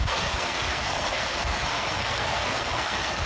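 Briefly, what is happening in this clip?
Light steady rain falling, heard as an even hiss.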